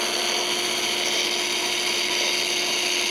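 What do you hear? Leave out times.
Band saw running with a steady hum.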